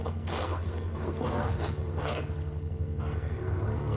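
Quilting fabric pieces being handled and shifted on a cutting mat: faint rustling and brushing with a few soft ticks, over a steady low hum.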